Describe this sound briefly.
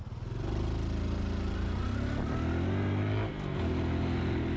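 Honda Super Cub C125 single-cylinder engine and exhaust while riding.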